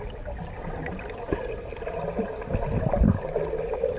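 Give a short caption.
Muffled, steady water noise picked up by a camera underwater.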